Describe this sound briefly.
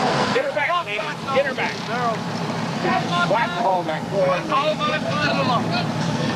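Steam donkey yarding engine running steadily while it drags a choked log up the slope on its cable.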